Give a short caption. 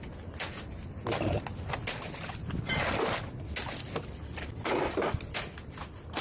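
Muddy water being scooped and splashed out of a flooded pit with a hand scoop.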